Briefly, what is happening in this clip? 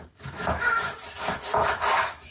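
Cleaver slicing raw chicken breast on a wooden cutting board.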